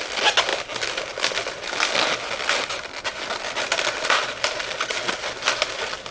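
Inflated latex 260 modelling balloons being handled and twisted together: continuous rubbing and crinkling of latex with many sharp ticks scattered throughout, the loudest a little past halfway.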